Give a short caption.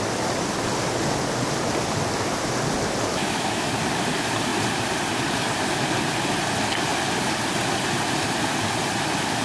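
River water flowing steadily over a stony bed.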